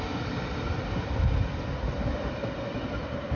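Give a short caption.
Passenger train running away along the track, its rumble fading steadily as it recedes, with a few sharp clicks along the way.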